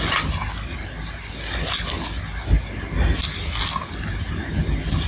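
Silicone spatula folding grated carrot into wet cake batter in a glass bowl: soft, wet squelching and scraping strokes, with a few sharp ticks as the spatula meets the glass.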